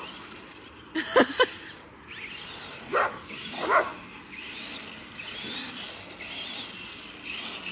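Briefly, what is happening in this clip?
Electric motor of a Traxxas Rustler 4x4 RC car whining up in pitch as it accelerates away.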